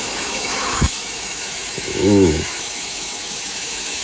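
Bacon strips sizzling in a frying pan: a steady hiss, with a single knock about a second in and a brief voice sound a little after two seconds.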